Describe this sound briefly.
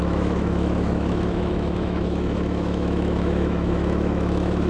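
Small petrol engine of a motorized snowboard (motodoska) running at a steady speed under way, its note holding constant.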